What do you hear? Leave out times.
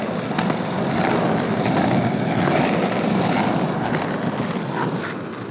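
Skateboard rolling on pavement: a steady rumble that fades in and out.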